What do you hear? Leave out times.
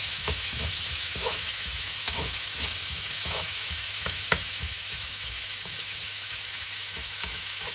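Garlic and onion sautéing in hot oil in a wok.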